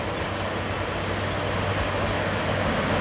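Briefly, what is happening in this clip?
Diesel railcar approaching along the line, its engine and running noise growing steadily louder.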